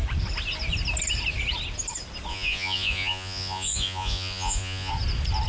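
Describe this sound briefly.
Several small birds calling at a waterhole.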